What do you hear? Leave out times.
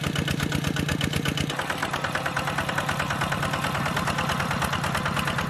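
Single-cylinder diesel engine of a two-wheel walking tractor running steadily while pulling a disc plow through soil.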